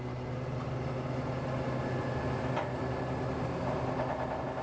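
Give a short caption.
Truck engine and hydraulic pump of an HSL20 lift body running steadily while the platform is raised.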